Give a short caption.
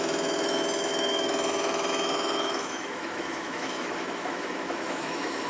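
A metalworking machine tool running and cutting metal.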